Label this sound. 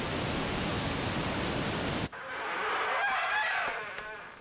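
rushing noise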